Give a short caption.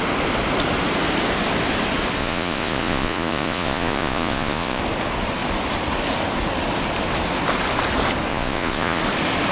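Ocean surf washing up over wet sand at the water's edge, a steady rush of breaking and receding waves.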